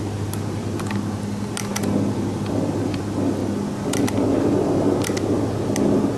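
Scattered sharp cracks of distant gunfire over a low background rumble: two single shots, then a quick burst of several about four seconds in, then two more single shots.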